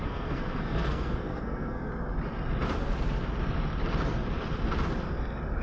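Volvo B7RLE bus on the move, heard from inside the passenger cabin: a steady low rumble from its six-cylinder diesel engine and the road, with a few brief, louder rattling surges.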